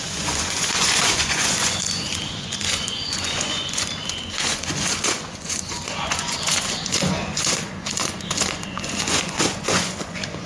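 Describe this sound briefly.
Plastic bubble wrap crinkling and rustling as it is cut open with a utility knife and peeled back, with many scattered sharp crackles.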